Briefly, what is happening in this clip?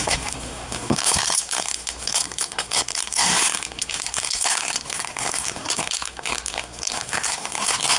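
Paper hockey trading cards being handled and flipped through on a table: a few single taps and slides of card stock.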